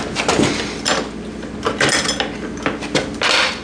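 Hydraulic floor jack being pumped by its handle to raise a car: a series of uneven metallic clanks and creaks from the handle and pump mechanism.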